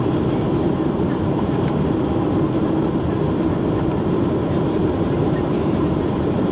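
Steady cabin noise inside a Boeing 737-800 in flight: the low, even drone of its CFM56 jet engines blended with the rush of air past the fuselage.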